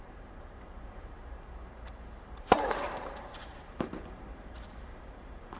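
Tennis ball struck hard with a racket about two and a half seconds in, one sharp crack with a short ringing tail, followed just over a second later by a second racket hit.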